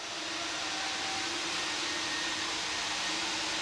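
Steady rushing air noise of the ventilation in an indoor pool hall, with a faint steady hum underneath. It swells over the first half second, then holds level.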